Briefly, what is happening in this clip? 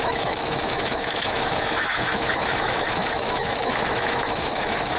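Steady hum with a faint fast ticking in a parked car's cabin, and a few soft clicks and rustles as the occupant moves in the seat.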